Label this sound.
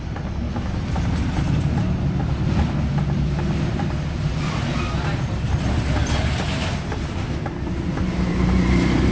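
washing machine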